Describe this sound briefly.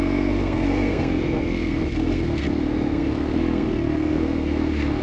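Motorcycle engine running continuously under way, its pitch rising and falling a little with the throttle.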